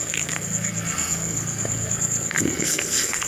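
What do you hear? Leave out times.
Hand-eating sounds: chewing.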